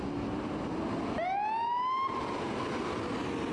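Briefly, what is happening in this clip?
Fire engine pulling away with its engine running.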